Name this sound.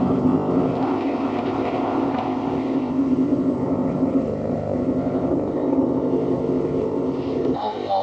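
racing engine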